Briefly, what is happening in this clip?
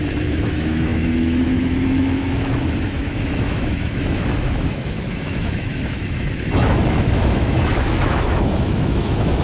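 Motorcycle engine running on the move, its pitch rising and falling with the throttle.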